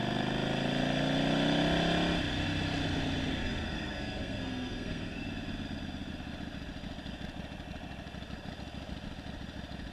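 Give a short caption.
1991 Yamaha Virago 750's V-twin engine under way, heard from the rider's seat; it has a single-carburettor conversion and runs poorly, by the owner's account. The revs climb.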